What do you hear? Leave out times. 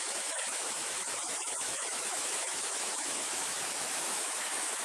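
Shallow mountain river rushing over rocks and boulders: a steady, even rush of running water.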